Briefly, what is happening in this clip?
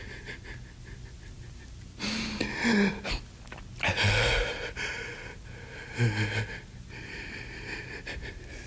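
A performer's breathy vocal sounds.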